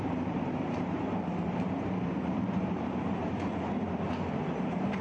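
Steady, loud drone of a ship's engines heard from inside the vessel: a constant low hum and rumble that holds level throughout.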